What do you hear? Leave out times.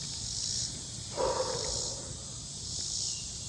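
Insects singing in chorus.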